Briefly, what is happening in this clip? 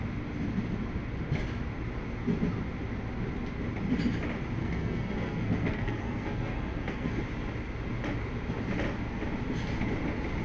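Electric commuter train running along the track, heard from inside the front car: a steady rumble of wheels on rails with a few faint rail-joint clacks and a faint steady whine.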